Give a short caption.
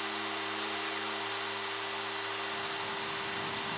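Steady cockpit drone of a Fairchild Metro's twin Garrett TPE331 turboprop engines and propellers in cruise, a constant hum made of several fixed tones over a rushing noise.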